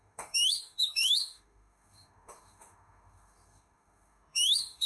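Lesser green leafbird (cucak ijo mini) calling to rivals: a short phrase of quick, rising whistled notes about half a second in, and another near the end.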